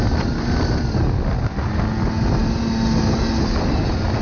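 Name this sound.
snowmobile engine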